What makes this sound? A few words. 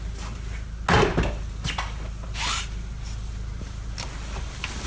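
knock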